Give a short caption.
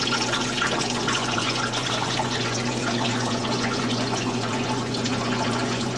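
Water trickling and splashing steadily down the hanging strands of a tabletop model waterfall, over a steady low hum.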